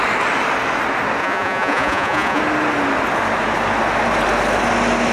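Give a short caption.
Road traffic: cars running past.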